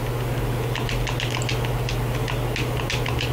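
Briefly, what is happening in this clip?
Typing on a computer keyboard, key clicks coming in scattered quick bursts, over a steady low electrical hum.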